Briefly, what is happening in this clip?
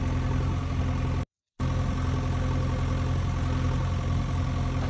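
Engine idling with a steady drone.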